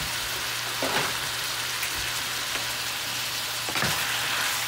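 Crawfish tails frying in melted butter and garlic in a skillet, a steady soft sizzle. A wooden spatula gives a light knock against the pan about four seconds in as stirring starts.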